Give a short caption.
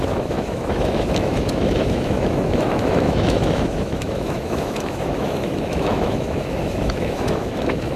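Wind rushing over a helmet-mounted camera microphone and an NS Bikes Soda mountain bike's tyres rolling fast over a dirt trail, with steady clicking and rattling from the bike over bumps. The loudness swells and dips with speed and terrain.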